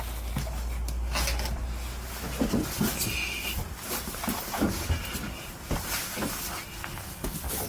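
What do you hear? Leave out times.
Irregular footsteps and wooden knocks on old attic floorboards and steep wooden stairs, a dozen or so short thuds at uneven spacing.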